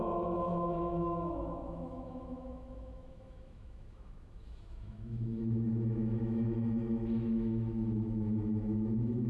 ausschnitt aus vokalem ausstellungseröffnungskonzert mit applaus
soundmap nrw:
social ambiences/ listen to the people - in & outdoor nearfield recordings